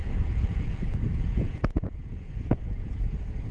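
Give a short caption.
Wind buffeting the microphone of a camera on a moving road bike, a loud low rumble, with several sharp clicks through it.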